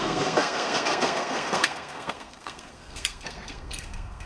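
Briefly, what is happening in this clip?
A bicycle crash in loose dirt.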